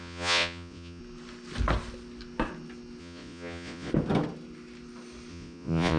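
Metal clunks and scrapes of a hydraulic pump being handled and pushed against a vintage Case tractor's PTO housing, a handful of separate knocks with the loudest near the end. The pump will not seat: a raised piece of the mounting fouls it.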